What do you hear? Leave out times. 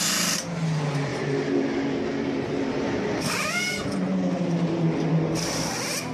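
GT race-car engines running in the pit lane, their pitch rising and falling.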